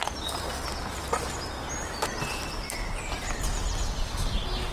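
Knife cutting raw meat on a wooden cutting board: a few sharp knocks of the blade on the board, the first the loudest. Small birds chirp in short high notes over a steady low rumble.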